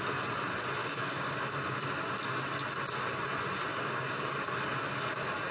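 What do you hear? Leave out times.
Rain and wood-fire crackling ambience.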